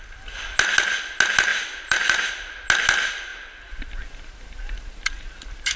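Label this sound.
rifle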